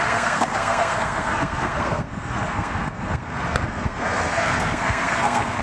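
Steady traffic noise from cars on a bridge roadway, a continuous rumble and hiss with no single event standing out.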